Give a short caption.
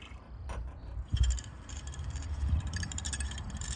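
Lab glassware clinking and liquid being poured between flasks, with several sharp glassy clinks.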